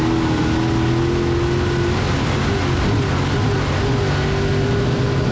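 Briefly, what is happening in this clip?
Dirt-track stock car's engine at racing speed, heard from inside the cockpit.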